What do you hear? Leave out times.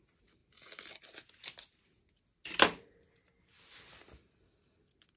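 Rub-on transfer film and its backing being handled and torn apart by hand: several short tearing rustles.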